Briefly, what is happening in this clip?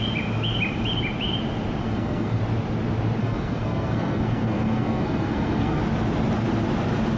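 Railway station noise.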